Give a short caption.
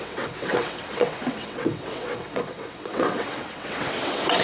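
Upside-down wooden chair frame being shifted and squared on its wooden seat board: light wooden knocks and rubbing.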